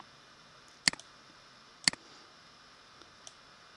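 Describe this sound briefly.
Computer mouse button clicks.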